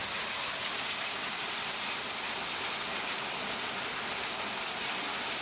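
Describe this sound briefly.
Heavy rain pouring steadily, an even dense hiss with no letup.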